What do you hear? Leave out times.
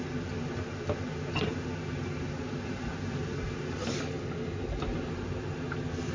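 Pans of seasoned liquid simmering on a gas stove, a steady bubbling hiss over a low hum, with a few short light clicks and knocks scattered through.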